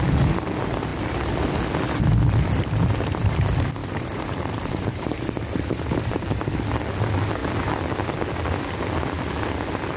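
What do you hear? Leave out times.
Heavy rain falling steadily, a dense patter of close drops.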